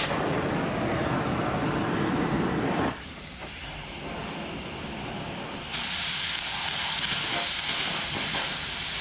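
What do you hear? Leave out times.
Oxy-fuel cutting torch hissing steadily as it cuts through the steel edge of a loader bucket.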